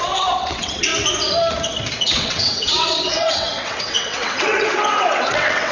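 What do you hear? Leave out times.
Basketball game sounds in a sports hall: a basketball bouncing on the wooden gym floor as it is dribbled, mixed with voices of players and spectators.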